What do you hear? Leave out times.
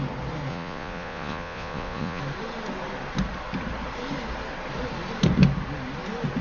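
Scattered clicks and knocks of a flux-core welding-wire spool and its wire being handled in a MIG welder's wire-feed compartment as the wire is drawn back out of the drive rolls, over a steady low hum.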